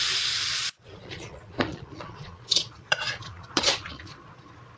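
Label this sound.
stir-fry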